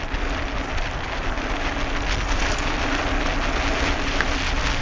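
Steady rushing noise of a 29-inch mountain bike going fast down a dirt road: knobby tyres rolling over packed earth and air rushing past the handlebar-mounted camera.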